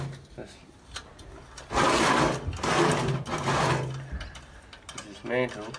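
Metal rattling and scraping as the top cap of a Coleman NorthStar lantern is worked by hand, loudest for about two seconds from one and a half seconds in.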